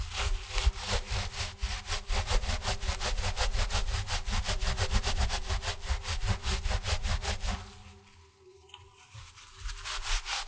dry rub
Rubbing a mostly dry dishcloth back and forth.
cloth, dishrag, dry, fabric, friction, grind, rag, rub, rubbing